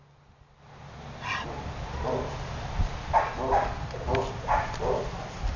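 A dog barking: a run of several short barks, over a steady low rumble.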